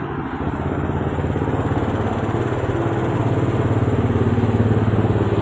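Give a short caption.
A motor vehicle's engine passing by.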